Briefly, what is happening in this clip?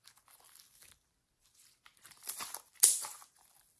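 Hands squeezing and stretching thick pink slime, giving irregular sticky crackles and little pops.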